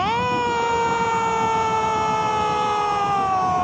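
Football commentator's long goal cry: one shouted vowel held for nearly four seconds, sliding slowly down in pitch until it breaks off.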